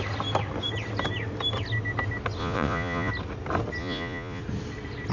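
Plastic clicks and knocks as a Bluetooth OBD-II scan tool is pushed into the diagnostic port under a car's dashboard, with one sharp click about two and a half seconds in. A high chirping beep repeats steadily in the background.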